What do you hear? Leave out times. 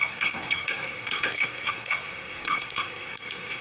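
Mustard seeds spluttering in hot oil in a small pressure cooker during tempering, as sharp scattered pops over a faint sizzle, with a spatula stirring and scraping the pan base.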